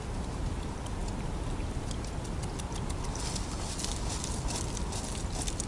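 Hedgehog crunching dry food at a feeding dish with small scattered clicks, then scratching itself with a hind foot about halfway through: a fast, dense rustling scratch against its spines.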